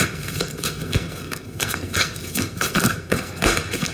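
Tarot cards handled over a table: a run of irregular soft clicks and rubs as cards are slid off the deck and one is drawn, with one sharper snap near the end.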